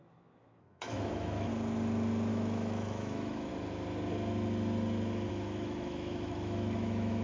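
Universal testing machine's hydraulic pump motor switched on about half a second in, then running with a loud, steady hum as load is applied to a brass rod in single shear.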